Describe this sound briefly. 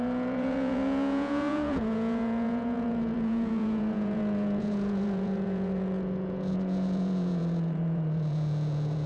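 Honda CBR600RR inline-four sport-bike engine, heard through an aftermarket Toce exhaust, under way on the road.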